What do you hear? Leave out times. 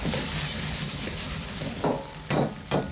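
Fried rice stir-frying in a wok.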